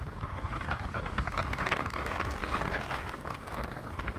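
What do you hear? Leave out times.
Road noise of a vehicle driving on a wet road in the rain.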